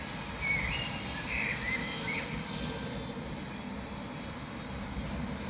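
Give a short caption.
Outdoor ambience.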